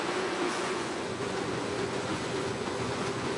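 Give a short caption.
Large corrugated-box printing machinery running: a loud, steady mechanical din with a constant hum underneath.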